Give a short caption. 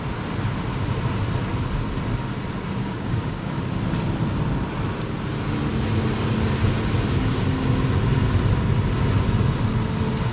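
Ocean surf washing over rock ledges, with wind buffeting the microphone.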